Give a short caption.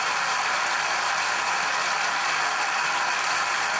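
A loud, steady hiss of noise at an even level throughout, with no tune or voice in it.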